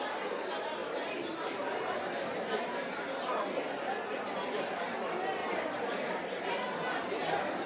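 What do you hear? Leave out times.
Many people talking at once in a large hall, a loud, marketplace-like chatter of mourners crowding around the casket.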